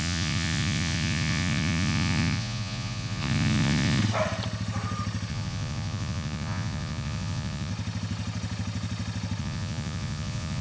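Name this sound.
ATV engine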